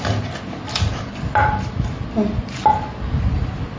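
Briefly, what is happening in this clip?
Wooden pestle pounding in a clay mortar while a metal spoon clinks and scrapes against the bowl, working papaya salad together.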